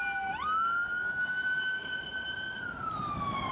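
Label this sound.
siren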